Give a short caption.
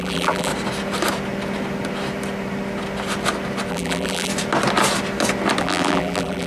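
Irregular small clicks, taps and scraping of hands handling a small cover and turning a small screw into the foam-and-plastic fuselage of an RC jet, over a steady low hum.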